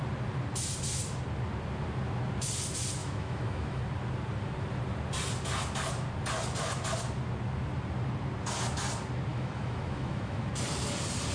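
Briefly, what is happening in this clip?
Gravity-feed spray gun spraying paint in short passes.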